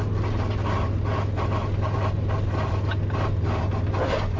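Car engine and road noise heard from inside the cabin while driving at a steady speed: a loud, even low hum that does not rise or fall.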